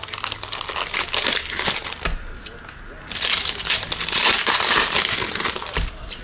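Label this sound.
card pack wrapper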